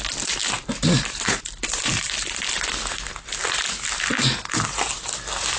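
Clear plastic packaging crinkling and crackling in irregular bursts as it is squeezed and pulled open by hand.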